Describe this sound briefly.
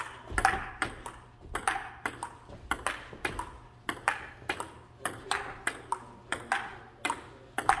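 A table tennis rally.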